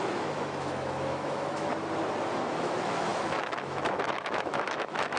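Interior of a moving bus: the engine running steadily under road noise. From about three seconds in, a run of irregular clicks and knocks is heard over it.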